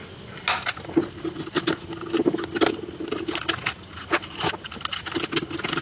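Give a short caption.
Plastic parts of a Sony SRS-XB10 speaker being handled and taken apart: scattered clicks, taps and short scrapes as a screwdriver works screws out of the plastic housing and the internal bracket is pulled free.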